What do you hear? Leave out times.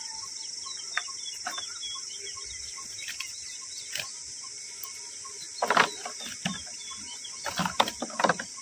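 Birds chirping and calling over a steady high-pitched hiss, with scattered sharp knocks and taps.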